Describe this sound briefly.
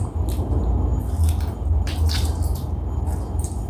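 Wet eating sounds: fingers squelching through rice and dal on a steel plate, and smacking, open-mouthed chewing, heard as an irregular string of short wet clicks over a low steady hum.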